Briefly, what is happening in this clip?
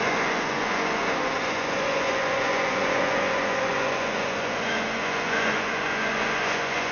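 Steady, faint wash of surf breaking on a rocky shore below.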